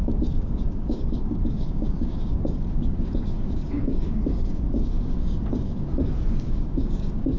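Someone writing by hand: a run of short, irregular scratching strokes and taps.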